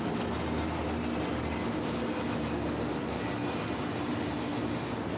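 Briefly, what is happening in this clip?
Steady mechanical rumble and hiss with a faint low hum; no speech.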